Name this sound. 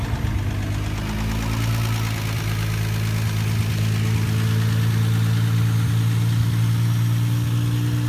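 car engine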